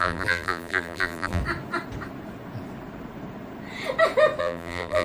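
A woman laughing hard while being tickled, in quick rhythmic bursts that die down about two seconds in and start up again near the end.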